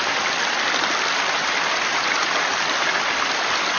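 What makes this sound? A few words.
stream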